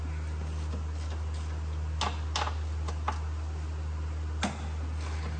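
A few short, sharp metallic clicks and clinks from tools and nuts at the strut's top mount, over a steady low hum in the background.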